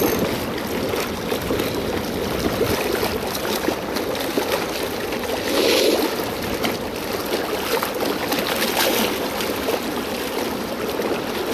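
Water washing and lapping at the shoreline, a steady rushing with a brief louder surge about five and a half seconds in.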